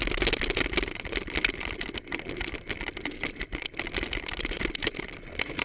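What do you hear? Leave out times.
Moped engine running while riding over a dirt track, with many sharp knocks and noise over it.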